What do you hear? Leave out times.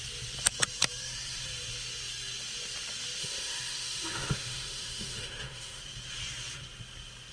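Doosan Lynx 220LMC CNC lathe running, turning a 7075 aluminium billet with coolant spraying against the door window: a steady low hum under a high hiss.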